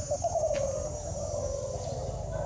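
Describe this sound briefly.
Many caged spotted doves (derkuku) cooing at once, their overlapping coos at much the same pitch, over a steady low rumble.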